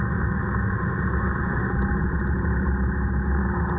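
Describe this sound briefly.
Engine of a vehicle driving along a road, its note holding steady.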